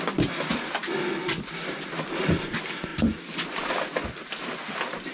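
Footsteps and gear knocking as a hiker walks a rocky mountain trail: irregular sharp clicks and taps, roughly one a second, over a soft rustle.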